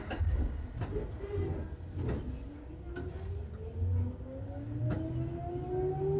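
Seibu 2000 series electric train pulling away: a run of clicks and knocks under the floor, then traction-motor whine that rises steadily in pitch from about two seconds in as the train accelerates.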